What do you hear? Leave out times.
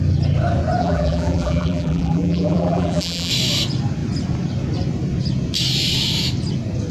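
Female oriental magpie-robin (kacer) calling.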